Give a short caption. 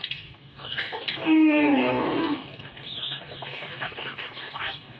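A flock of chickens with chicks clucking and peeping: many short high calls.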